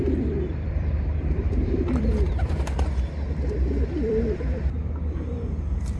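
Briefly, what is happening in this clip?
Domestic pigeons cooing, a run of low rolling coos one after another, over a steady low rumble, with a few sharp clicks.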